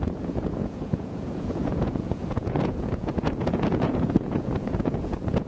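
Wind buffeting the microphone on a rigid inflatable boat running across choppy sea, in uneven gusts over a steady rush of water along the hull.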